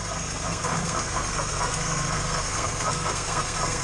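Honda CRX idling, with a steady grinding rattle from its transmission under the engine sound. The owner suspects a failing input bearing.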